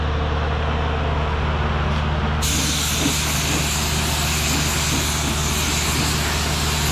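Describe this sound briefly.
Paint spray gun hissing as a coat of satin black is sprayed.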